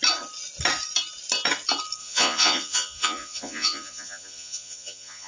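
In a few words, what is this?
stirring pan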